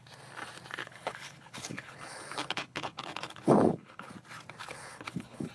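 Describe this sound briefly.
Leather being rubbed, folded and pressed down over a kydex holster shell by hand.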